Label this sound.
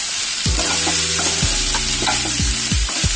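stirring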